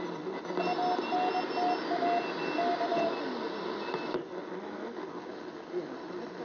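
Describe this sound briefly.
Realistic DX-66 shortwave receiver with an added BFO being tuned: steady static hiss with heterodyne whistles. One whistle sweeps down in pitch as the dial turns.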